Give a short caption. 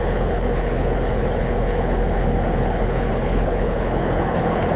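Lennox Merit Series 3-ton heat pump's outdoor unit in a defrost cycle.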